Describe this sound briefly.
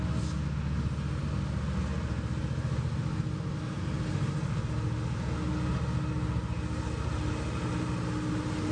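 Norfolk Southern diesel-electric helper locomotives passing under power, their engines running with a steady low drone over the rumble of the train's wheels on the rails.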